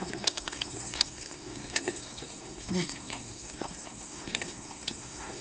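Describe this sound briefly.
White Jindo puppy making short grunts and snuffles while begging for treats, among scattered small clicks, over a steady high-pitched hiss.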